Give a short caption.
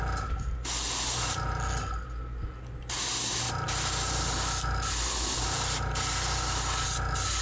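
Gravity-feed airbrush spraying gold paint at low air pressure, about 12 psi.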